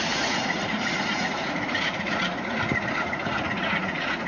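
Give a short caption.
Class 46 'Peak' diesel locomotive, with its Sulzer twin-bank engine, running as it moves slowly over yard trackwork, with a steady high squeal from the wheels on the rails.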